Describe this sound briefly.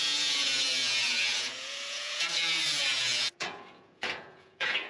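Angle grinder with a cut-off wheel cutting corrugated sheet-metal roofing, its motor pitch wavering under load.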